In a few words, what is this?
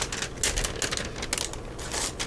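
plastic packaging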